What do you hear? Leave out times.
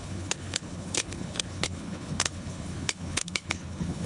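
Popcorn kernels popping in a metal pan.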